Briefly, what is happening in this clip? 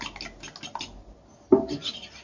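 Fork beating raw eggs in a bowl: a quick, steady clicking of the tines against the bowl.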